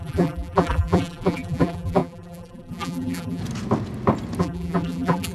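Sharp pops and crackles, about three a second, from butter melting in a ceramic bowl over a charcoal grill.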